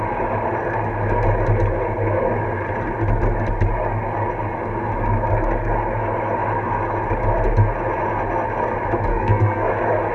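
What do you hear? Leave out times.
Ride-on miniature railway train rolling along its track: a steady rumble of wheels on rail, with a few light clicks now and then.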